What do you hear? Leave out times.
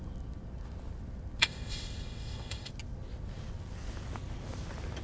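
A low steady rumble of open-air noise on a small fishing boat.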